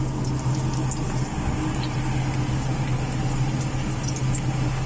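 Chopped shallots, garlic, ginger and chilies gently sizzling in oil in a wok, with faint scattered small pops and crackles over a steady low hum.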